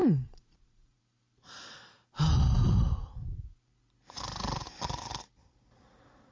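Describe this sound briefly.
A voice making a string of loud breathy puffs and rasps, about seven of them.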